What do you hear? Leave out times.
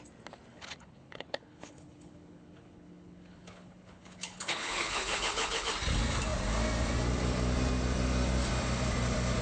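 Clicks.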